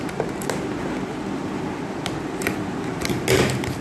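Short clicks and scratches of a cutting tool and fingers working at the tape seal on a cardboard box, with a louder tearing rasp about three and a half seconds in. A steady low hum runs underneath.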